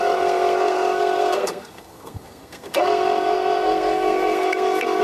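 Starter motor of an old bucket truck cranking in two bursts of about three seconds each, a steady whine that winds up at the start and runs down at the end, without the engine catching.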